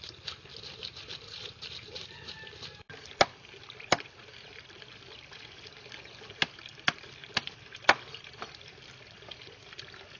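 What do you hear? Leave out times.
Cleaver chopping a large fish on a wooden chopping block: sharp knocks, a few single ones.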